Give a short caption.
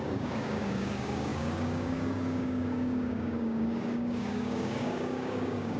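Several V8 dirt-track stock cars racing together, their engines running loud and continuous. The pitch rises and falls as the drivers lift and accelerate through the turns.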